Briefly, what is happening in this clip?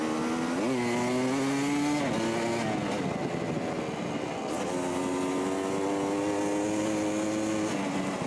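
Yamaha DT200's single-cylinder two-stroke engine pulling through the gears under way.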